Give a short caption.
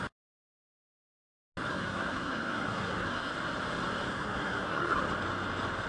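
Ducati Monster's L-twin engine running at highway cruising speed over a steady rushing noise, its pitch drifting up and down gently with the throttle.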